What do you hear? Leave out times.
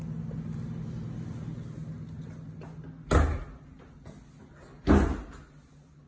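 Door latch clicks and knocks as a glass-paned door to a fire escape is opened, letting in a steady low outdoor hum of machinery or traffic.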